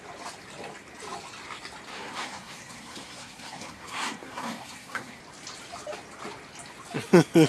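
Water splashing and dripping as a dog's wet coat is washed and rubbed by hand, faint and irregular. About six and a half seconds in comes a short, louder vocal sound.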